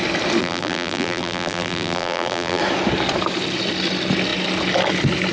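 Small waves lapping and sloshing against a boat's hull, with a louder swash about two seconds in and a few light knocks, over a faint steady hum.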